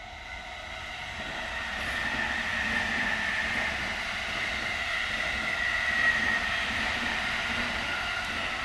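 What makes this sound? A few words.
train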